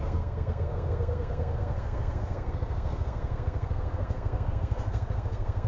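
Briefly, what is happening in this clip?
Honda Hornet 160R's single-cylinder engine running steadily, warmed up, with no clear revving.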